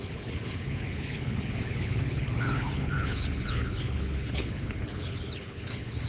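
Early-morning outdoor ambience: many small birds chirping and calling over a steady hiss and low rumble.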